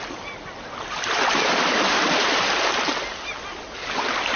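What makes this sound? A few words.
sea waves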